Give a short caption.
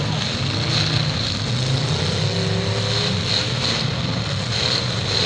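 Several demolition derby cars' engines revving up and down, with short bangs of metal crashing on metal at intervals as the cars ram one another.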